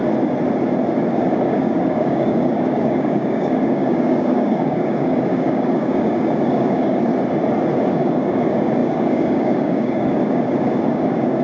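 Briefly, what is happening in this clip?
Steady airliner cabin noise in flight: an even rush of airflow and engine noise heard from inside the cabin, with no change in level.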